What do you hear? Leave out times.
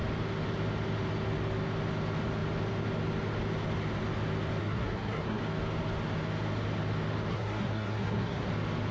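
John Deere 9510R articulated tractor's 510 hp diesel engine running under load while its dozer blade pushes and packs corn silage.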